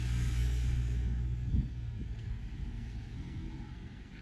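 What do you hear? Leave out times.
Street traffic: vehicles passing one after another with rising and falling whooshes.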